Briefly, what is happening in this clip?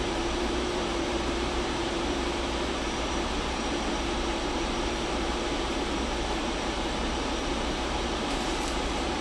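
Steady machinery noise of a ship's engine room.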